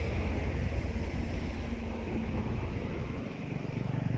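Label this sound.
motorcycle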